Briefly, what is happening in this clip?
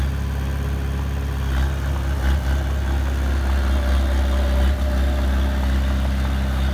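Diesel engine of a Komatsu D20A crawler bulldozer running steadily as the machine pushes soil.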